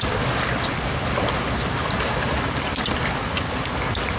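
Steady outdoor background noise with a few faint, short clicks and taps scattered through it.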